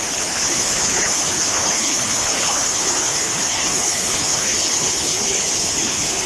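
Small waterfall running: a steady, unbroken hiss of falling water.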